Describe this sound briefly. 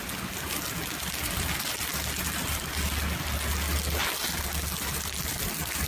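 Wind noise and a low rumble on a phone's microphone on an open chairlift, with scattered crackles where a nylon jacket rubs against the phone.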